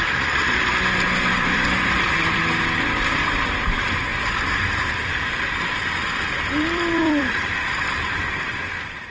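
Fast, shallow river water rushing over rocks and riffles around an open canoe, a steady hiss.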